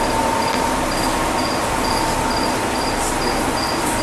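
A short, high chirp repeating about twice a second, like a cricket, over a steady hum and hiss. A single sharp click comes just under a second in.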